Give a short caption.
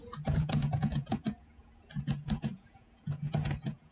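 Computer keyboard typing in about five short bursts of rapid keystrokes with brief pauses between them.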